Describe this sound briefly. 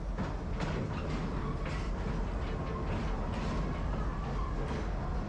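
Park passenger train rolling along, heard from aboard: a steady low rumble with the clickety-clack of wheels over the rail joints.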